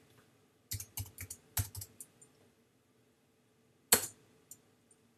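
Computer keyboard typing: a quick run of about six keystrokes about half a second in, typing out 'cmake', then after a pause a single harder keystroke, the Return key entering the command.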